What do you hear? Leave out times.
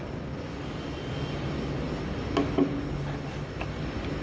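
Cardboard gift box and packaging being handled: a few sharp taps and knocks as items are lifted out of the box, over a steady low hum.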